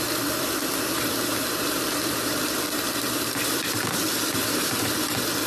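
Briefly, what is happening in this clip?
Bok choy stems, celery and onion sizzling in hot olive oil in a nonstick frying pan as they are stir-fried.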